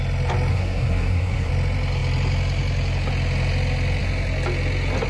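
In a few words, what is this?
backhoe engine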